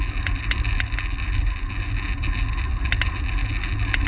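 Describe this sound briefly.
Wind buffeting the microphone of an action camera on a track bicycle ridden at race speed: a loud, steady low rumble with a fine crackle of ticks over it.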